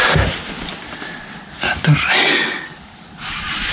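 Only speech: a man says a couple of short words in Spanish, with faint background between them.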